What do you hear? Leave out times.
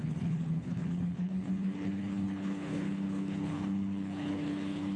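Engine of the Woody Woodpecker modified pulling tractor running at full throttle during a pull, its pitch wavering.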